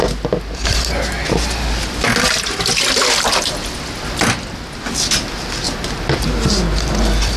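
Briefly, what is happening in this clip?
Plastic scoop and plastic pots being handled while potting soil is scooped and poured: a string of sharp knocks and clatters.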